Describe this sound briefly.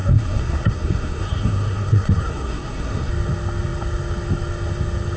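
Steady low electrical hum from the recording setup, with a few soft, low knocks and clicks scattered through it.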